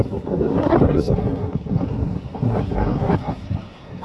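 Wind buffeting a phone's microphone, an uneven low rumble that rises and falls.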